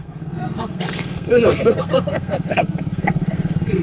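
A vehicle engine running with a steady, evenly pulsing hum, with several short, loud pitched sounds about one and a half to two seconds in.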